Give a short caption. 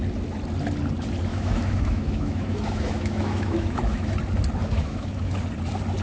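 A steady low hum under faint wind and water noise, with a few light clicks.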